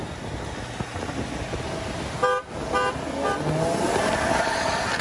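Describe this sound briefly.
Cars driving in traffic with a steady low engine drone.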